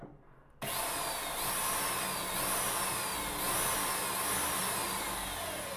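Corded electric drill running a bit through an L hinge's screw hole into a wooden door, making a pilot hole for the screw. The motor starts about half a second in, its whine sagging and recovering about once a second as the bit bites, then winding down near the end.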